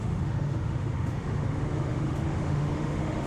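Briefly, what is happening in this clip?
Honda RS150R's single-cylinder four-stroke engine running under way, its note shifting with throttle changes a few times.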